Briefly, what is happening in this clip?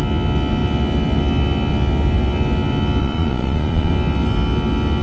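Airliner jet engines at takeoff thrust, heard from inside the cabin during the climb-out just after liftoff: a steady, loud roar with several held whining tones.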